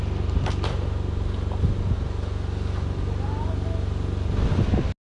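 An engine running steadily at a constant speed, giving an even low hum, with a short sharp click about half a second in. The sound cuts out abruptly just before the end.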